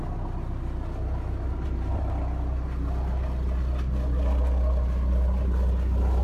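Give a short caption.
Scania diesel engine of a fishing cutter running steadily with an even, low drone.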